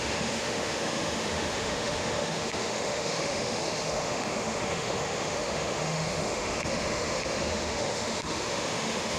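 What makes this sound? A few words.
ambient noise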